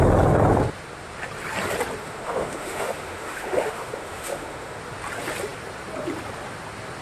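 Loud rumbling wind noise on the microphone, which cuts off suddenly about a second in. After it comes the much fainter sound of a shallow forest stream trickling.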